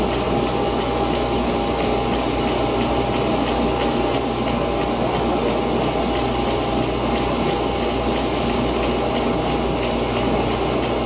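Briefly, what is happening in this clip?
1933 working model Fourdrinier paper machine running: a steady wash of water and pulp slurry over the pump and drive noise, with a steady whine and light regular ticking from the mechanism.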